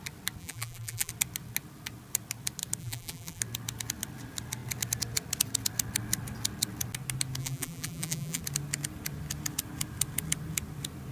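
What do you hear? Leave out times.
Paper pages of a small flipbook flicking off a thumb one after another.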